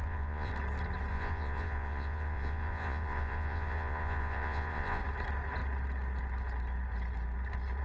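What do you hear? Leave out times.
A Polaris RZR side-by-side's engine running steadily under way on a dirt trail, heard from on board as a continuous drone with a heavy deep rumble.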